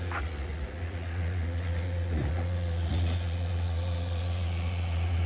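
A vehicle engine running steadily: a low, even rumble with a faint steady hum above it, and a couple of short knocks a little past two and three seconds in.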